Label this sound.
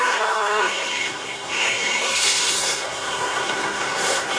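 vehicle horn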